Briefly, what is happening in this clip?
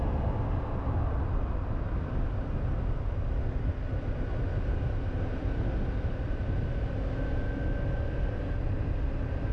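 Kawasaki Ninja 250 parallel-twin engine running while riding, heard under a heavy rush of wind noise on the camera microphone. The engine's pitch drifts gently up and down with no sharp revving.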